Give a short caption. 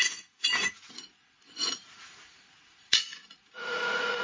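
Steel parts of a homemade roller tool handled on a wooden workbench: irregular clinks, knocks and scraping of metal on metal and wood.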